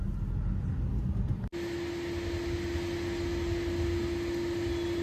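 Low road and engine rumble inside a moving Suzuki Swift. About one and a half seconds in, it cuts to a wet-and-dry vacuum cleaner running, a steady rushing hiss with one steady humming tone.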